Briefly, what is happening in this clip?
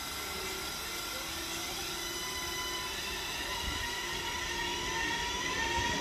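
BM 72 electric multiple unit pulling away from a station stop.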